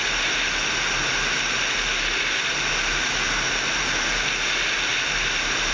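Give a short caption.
Steady rush of air in flight over a camera mounted on a glider's wing, with a few constant high whistling tones in the airflow noise and a low hum underneath.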